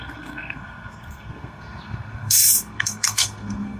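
Aluminium can of carbonated vodka soda being opened: a short, loud hiss of escaping gas about two and a half seconds in, followed by a few sharp clicks from the tab.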